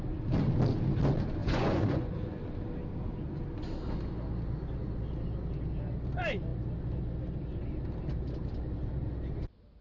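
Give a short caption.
A steady vehicle drone.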